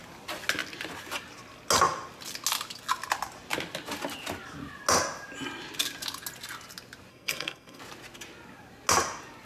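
Eggs being cracked one after another against a stainless steel mixing bowl: three sharp cracks a few seconds apart, with small clicks and taps of shell and handling in between.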